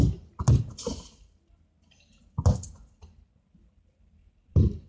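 A handful of sharp knocks and thuds close to the microphone: three in quick succession in the first second, one near the middle, and two more about five seconds in, each dying away quickly.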